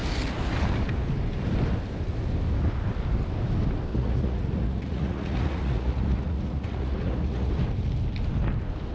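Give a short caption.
Wind buffeting the microphone of a camera carried by a downhill skier: a steady loud low rumble.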